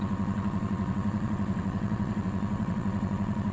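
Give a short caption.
Steady, loud machine hum with an even, unchanging pitch.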